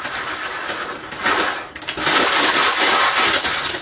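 Kitchen handling noises while making soup: rustling and light clattering, in a short stretch about one and a half seconds in and a longer one from about two seconds in until near the end.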